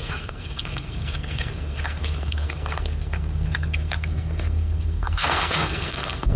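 A stray cat licking and smacking at a lickable treat paste: faint, scattered small wet clicks, with a short burst of rustling about five and a half seconds in.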